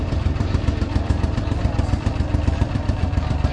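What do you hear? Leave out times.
Small boat motor running steadily with a fast, even firing pulse.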